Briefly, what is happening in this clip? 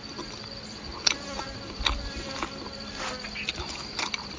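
Close-up eating sounds: irregular chewing, lip smacks and sucking on meat and bone.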